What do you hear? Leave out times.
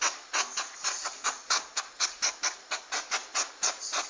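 Porcupine rattling its quills.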